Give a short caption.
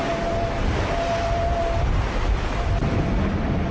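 Wind and rushing water heard aboard a racing trimaran sailing fast at sea in heavy weather: a loud, steady rush.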